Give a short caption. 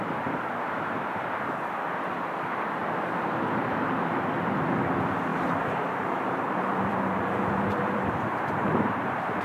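Steady rush of distant freeway traffic from the valley below.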